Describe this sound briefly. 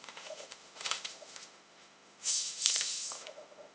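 Clear plastic shrink-wrap being torn off a new iPhone 12 box by its pull tab.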